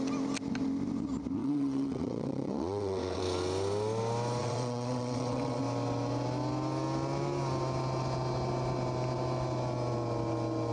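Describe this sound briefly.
Yamaha snowmobile engine idling.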